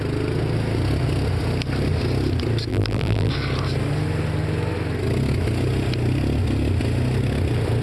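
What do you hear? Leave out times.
Off-road 4x4's engine running under load as it drives through deep mud and water, its pitch wandering up and down with the throttle.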